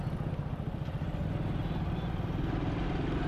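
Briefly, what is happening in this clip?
City road traffic heard from a moving vehicle: a steady rumble of engines and tyres.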